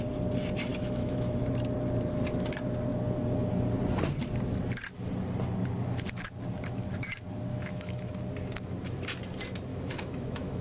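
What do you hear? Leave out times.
Vending machine running with a steady hum while its buttons and mechanism click again and again.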